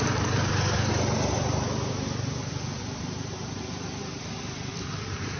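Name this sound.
vehicle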